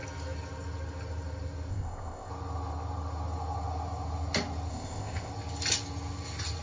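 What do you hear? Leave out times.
A toilet flushing.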